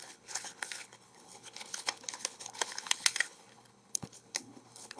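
Origami paper crinkling and crackling as it is squash-folded and creased flat by hand: a run of small, sharp crackles, busiest and loudest in the middle.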